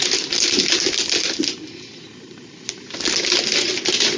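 Plastic Oreo cookie package crinkling as it is handled, in two spells with a short pause in the middle.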